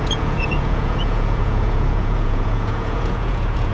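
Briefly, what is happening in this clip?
Semi truck's diesel engine running steadily, a low rumble heard from inside the cab, with a few faint clicks.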